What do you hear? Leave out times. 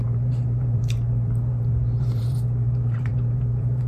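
Close-up biting and chewing of a taco.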